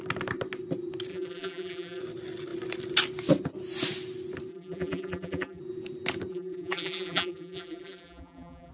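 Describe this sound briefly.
A thick, sticky slime mixture that won't come together being stirred in a bowl with a stick.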